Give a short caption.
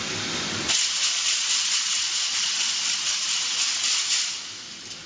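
Double-wire mesh fence welding machine running, with a steady hum.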